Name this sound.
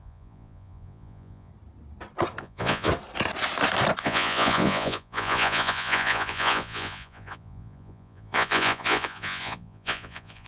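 plastic packaging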